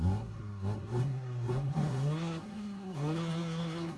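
Drag-tuned Opel Tigra's engine being revved. The revs climb and drop several times, are held high twice, and fall away near the end.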